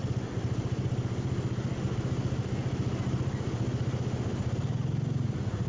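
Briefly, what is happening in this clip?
A small engine idling steadily at close range.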